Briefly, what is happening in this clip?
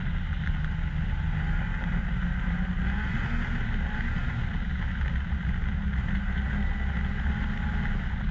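2014 Ski-Doo MXZ 600 snowmobile engine running steadily at trail speed.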